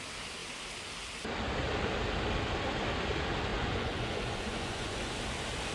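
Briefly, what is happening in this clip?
Water splashing steadily down the stone ledges of a small garden waterfall.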